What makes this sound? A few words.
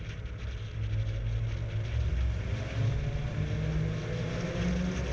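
car engine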